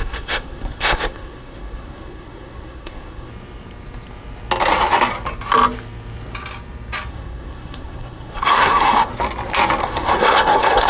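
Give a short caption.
Brass saw screws, a wooden saw handle and a steel saw blade clicking and knocking together as the hand saw is reassembled, in scattered bursts of small taps, clicks and rubs with pauses between.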